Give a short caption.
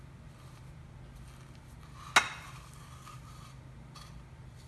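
Hands pressing and patting chicken strips into dry panko breadcrumbs on a ceramic dish, a soft crumbly rustling.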